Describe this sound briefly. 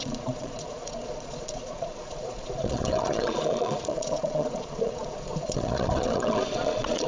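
Scuba diver breathing underwater through a regulator.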